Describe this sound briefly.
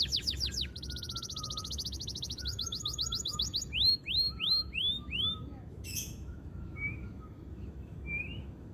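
Male canary singing.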